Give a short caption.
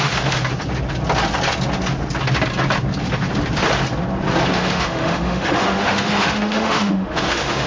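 Peugeot 205 1.9-litre four-cylinder rally car engine held at high revs under load, heard inside the cabin.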